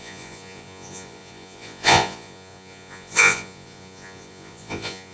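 Two sharp knocks against a bowl, just over a second apart, and a fainter one near the end, as garlic is put into the bowl of chopped liver.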